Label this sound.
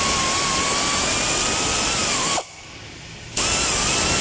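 power tool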